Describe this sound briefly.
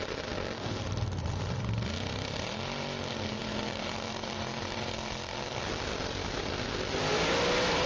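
Two drag-racing cars' engines running loudly on the starting line, with revs rising and falling as they stage.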